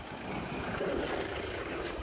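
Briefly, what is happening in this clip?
Road traffic passing with wind on the microphone.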